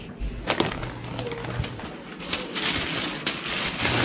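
Clear plastic shopping bag full of goods rustling and crinkling as it is handled, loudest in the second half, with a sharp knock under a second in.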